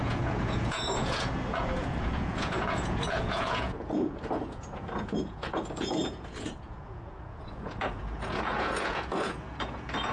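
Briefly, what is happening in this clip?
Kobelco SK380SR excavator's diesel engine running steadily, with many sharp metallic clanks and rattles over it.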